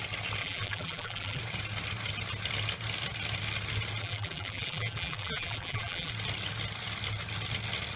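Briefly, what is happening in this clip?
Homemade mini blender's small electric motor running steadily with a low hum, its blade spinning in a cup of blended fruit.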